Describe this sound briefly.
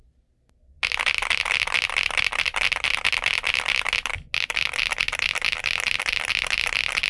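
Fast typing on a Feker Galaxy80 aluminum TKL mechanical keyboard fitted with Feker Marble switches and PBT MDA-profile keycaps: a dense, continuous run of keystrokes.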